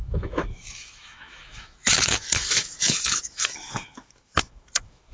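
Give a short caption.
Rustling, scraping and knocking as a landing net holding a freshly caught bream is handled.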